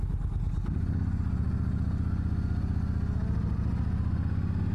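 Yamaha V Star 1300's V-twin engine running under way, heard from the rider's seat. The engine note grows stronger about a second in and then holds steady.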